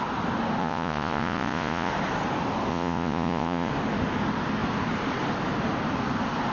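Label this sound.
jet engine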